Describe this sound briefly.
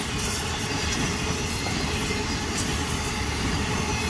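Freight cars of a Florida East Coast Railway mixed freight train rolling past close by. There is a steady, loud rumble and rattle of steel wheels on the rails.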